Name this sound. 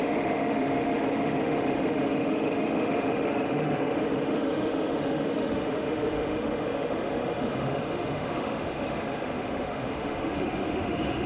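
RC truck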